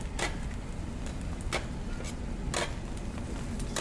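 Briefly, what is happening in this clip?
Beaten egg frying with a steady sizzle on a steel flat-top griddle, broken by sharp irregular clicks and taps of metal bench scrapers striking and scraping the griddle plate as the omelet sheet is spread and rolled.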